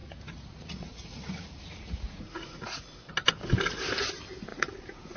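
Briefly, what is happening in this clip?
Patio umbrella being raised by hand on a rope run through a hook and small pulley.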